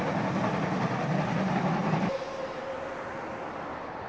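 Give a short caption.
Steam locomotive running past close by, a steady rush of steam and running gear, with its steam whistle.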